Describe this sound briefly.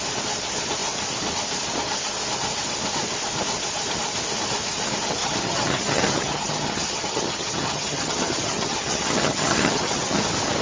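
Crown 2-foot-gauge steam locomotive under way, with a loud, steady hiss of steam.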